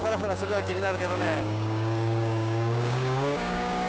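Onboard sound of a racing RX-7 FD3S's naturally aspirated three-rotor 20B rotary engine under power, a steady drone that climbs in pitch toward the end. About three and a half seconds in it gives way abruptly to a different car's engine note, the onboard sound of a CR-X.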